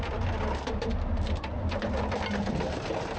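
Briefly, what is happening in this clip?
Steel rigging chains clinking and rattling against one another as they are pulled from a tow truck's chain rack.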